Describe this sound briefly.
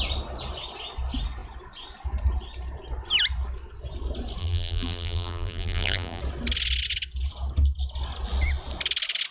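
Small garden birds chirping and calling, with short high chirps and a few quick sliding whistles, over a steady low rumble.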